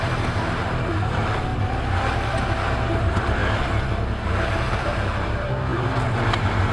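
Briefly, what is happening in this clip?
Kubota L4701 tractor's diesel engine running steadily as it moves snow with the front loader.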